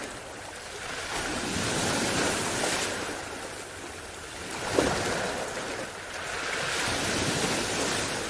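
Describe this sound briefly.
Ocean surf: waves breaking and washing in.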